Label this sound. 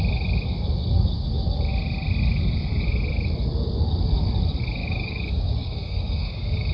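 frog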